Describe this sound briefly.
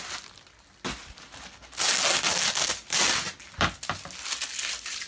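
Bubble wrap and packing tape being pulled off a packed vacuum cleaner.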